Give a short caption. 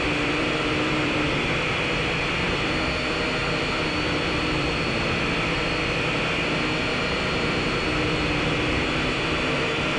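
SYMA X5HC-1 quadcopter's motors and propellers, heard close up through its onboard camera microphone: a loud, steady whine of several pitches that waver up and down slightly as the motor speeds change.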